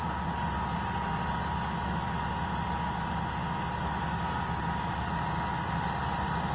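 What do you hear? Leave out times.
A 1993 Seagrave aerial ladder truck's diesel engine running steadily while its hydraulics lower the aerial ladder, with a steady high whine over the engine hum.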